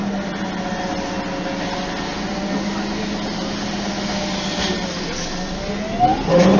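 MAN NG 273 M18 articulated bus's LPG engine and Voith automatic driveline, heard from on board. A whine falls slowly as the bus slows. About six seconds in, the engine revs up, the sound grows much louder and the whine rises as the bus accelerates away.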